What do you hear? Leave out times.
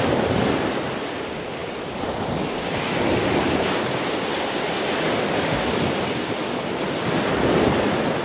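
Sea waves washing in.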